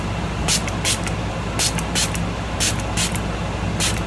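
Pump spray bottle of rose water facial mist being pumped at the face: about seven short hisses of mist, mostly in quick pairs.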